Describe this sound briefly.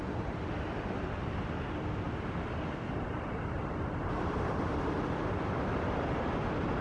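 Jet engines of a twin-engine widebody airliner at takeoff power during its takeoff roll and rotation.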